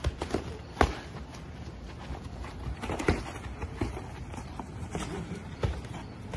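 Boxing gloves landing punches in scattered thuds, mixed with shuffling footsteps on grass; the sharpest hit comes a little under a second in.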